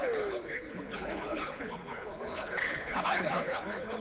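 A group of men talking and calling out over one another. One voice holds a long note that slides down just after the start.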